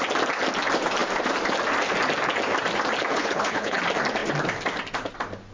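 A group of people applauding, many hands clapping together, dying away near the end.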